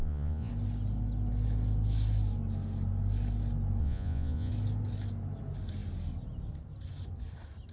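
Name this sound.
trowel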